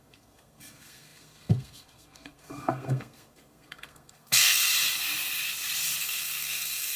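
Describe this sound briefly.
Butane hissing as it is injected from a refill can through a filler valve newly fitted to an Imco G11 lighter's tank.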